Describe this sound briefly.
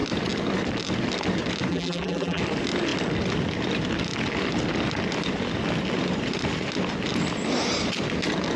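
Carrera Hellcat mountain bike riding along a rough path: a steady rumble of tyres on the surface, with frequent small crackles and clicks.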